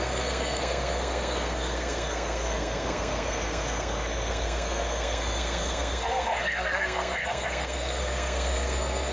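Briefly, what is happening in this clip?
CSX EMD SD70MAC diesel-electric locomotive running as it moves an intermodal train: a deep steady engine rumble with a high-pitched whine on top.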